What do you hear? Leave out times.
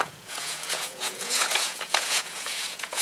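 Cardstock paper tags rustling and scraping as they are handled and slid into a paper envelope pocket, with irregular light clicks and taps.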